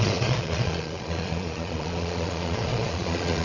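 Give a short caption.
APSRTC bus's diesel engine running steadily while under way, heard from inside the cabin along with road noise.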